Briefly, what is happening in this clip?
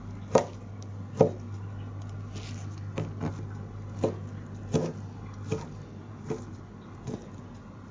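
Kitchen knife chopping a soft roll of meat dog food into cubes, knocking irregularly on a plastic cutting board, over a steady low hum.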